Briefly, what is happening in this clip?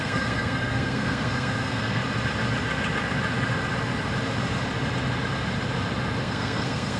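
Steady mechanical drone of an Amtrak passenger train standing at the platform with its engines and onboard equipment running, a low hum with a couple of thin whining tones.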